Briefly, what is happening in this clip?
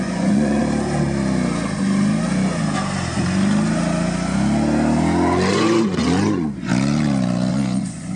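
Suzuki Samurai 4x4's engine revving up and down over and over as it climbs and drops over rough off-road ground.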